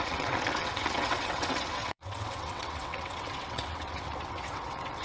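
Neyyappam batter deep-frying in hot coconut oil: a steady bubbling sizzle. About two seconds in it cuts out for an instant, then goes on a little quieter.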